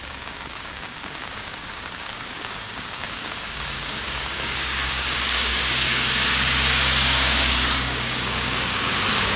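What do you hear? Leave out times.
Steady rain falling, an even hiss.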